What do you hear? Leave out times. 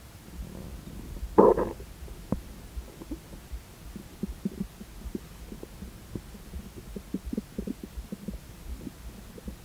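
Human stomach and intestines gurgling while digesting a steak meal.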